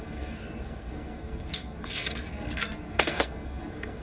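A few sharp plastic clicks over soft handling rustle, beginning about two seconds in, with a close double click near the end: safety-eye backs being pressed down onto their stems inside a crocheted amigurumi head.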